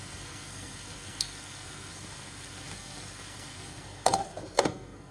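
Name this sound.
pot lid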